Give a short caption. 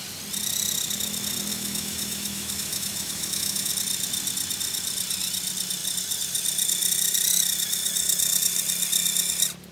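Electric motors and gearboxes of RC scale crawler trucks whining as they climb a steep dirt slope.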